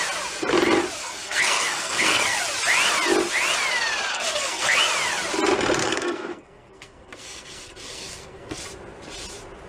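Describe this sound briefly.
Makita 3x21 belt sander sanding the bare wooden shell of a vintage snare drum.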